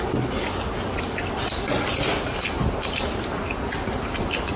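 Chewing, lip smacks and small mouth clicks of people eating crispy fried stuffed tofu (tahu sumpel) by hand, with a few sharper clicks about one and a half seconds in.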